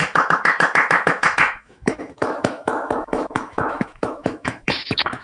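Hand clapping heard over a video call: a fast, even run of claps for about a second and a half, then after a short gap a slower, softer run of claps.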